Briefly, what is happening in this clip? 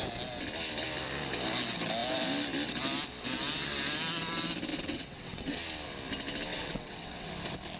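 Dirt bike engine heard close up from the rider's own bike, revving up and down over and over as it accelerates and shifts around a motocross track, with other bikes running nearby.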